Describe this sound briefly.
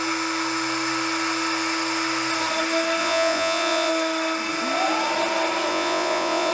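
Shapeoko Pro CNC router running a job: its router spindle spins with a steady whine while a 1/4-inch flat end mill starts cutting into Baltic birch plywood.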